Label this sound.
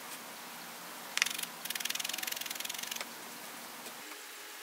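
felting needle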